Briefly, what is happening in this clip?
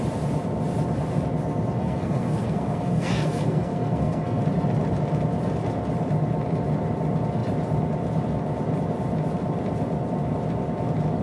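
Class 67 diesel locomotive running at speed, heard from inside its cab: a steady drone with a constant whine over the noise of wheels on the rails.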